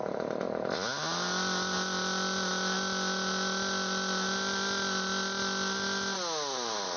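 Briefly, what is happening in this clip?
Echo CS-303T two-stroke chainsaw engine revved to full throttle and let fall back to idle several times, its pitch sweeping up and down.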